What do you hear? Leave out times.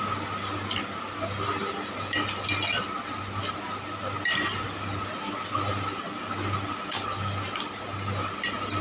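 Close, wet chewing of cilor and egg macaroni, with a metal spoon clinking and scraping on a ceramic plate in a dozen or so sharp clicks.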